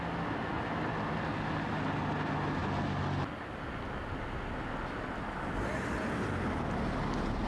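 Ambulance engine idling under a steady outdoor hum; the sound drops and changes abruptly about three seconds in.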